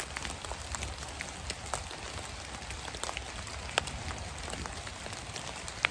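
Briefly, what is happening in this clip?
Light rain falling on dry leaf litter: a steady hiss with scattered sharp ticks of single drops at irregular moments.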